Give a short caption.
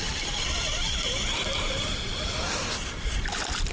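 Spinning reel being cranked to reel in a hooked small pike that gives little resistance: a faint, steady whir of the reel.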